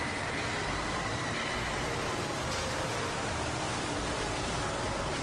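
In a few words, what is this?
conveyor machinery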